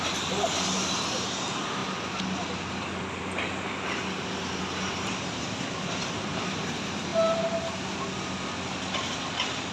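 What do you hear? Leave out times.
A diesel commuter train passing below and running away down the track.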